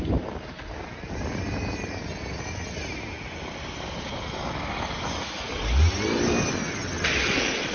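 City street traffic: vehicles passing close by one after another, the loudest pass about six seconds in. A hiss starts about seven seconds in.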